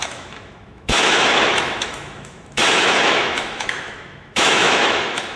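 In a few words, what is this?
cap gun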